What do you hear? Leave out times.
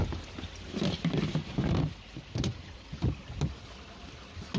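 Plastic lid of a pond filter box being lowered shut and handled: a string of hollow knocks and clacks.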